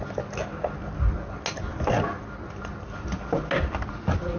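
Side cutters snipping off the excess leads of a freshly soldered resistor on an LED bulb circuit board: two sharp clicks about two seconds apart, with a few lighter ticks and handling knocks around them.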